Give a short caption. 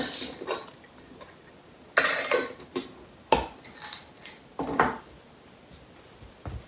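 Several irregular bursts of light clinking and rattling, with short quiet gaps between them.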